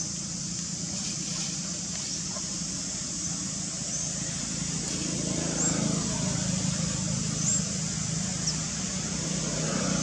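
A motor vehicle engine running as a steady low drone, growing louder about four and a half seconds in, with short high chirps scattered throughout.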